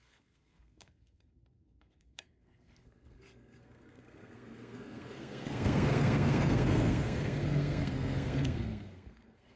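Small electric fan running with the microphone brought right up to its grille: a rush of air with a low motor hum. It swells from about two and a half seconds in, is loud for about three seconds, then fades just before the end.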